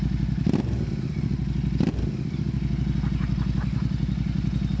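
Royal Enfield Super Meteor 650's parallel-twin engine idling through an aftermarket chrome exhaust, a steady, evenly pulsing low exhaust note. Two short louder pulses come under a second and about two seconds in.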